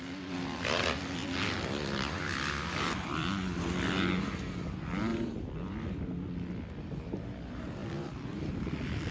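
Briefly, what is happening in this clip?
Motocross dirt bike engines revving up and down hard as the bikes accelerate and back off on a dirt track, the pitch rising and falling throughout.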